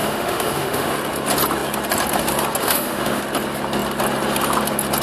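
Land Rover Discovery TDi turbo-diesel engine running, heard from inside the cab, with the body and cabin rattling and knocking unevenly as the vehicle bounces over rough ground.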